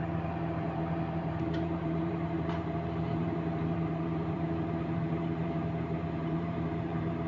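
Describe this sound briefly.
Steady mechanical hum of a running motor, with several fixed tones.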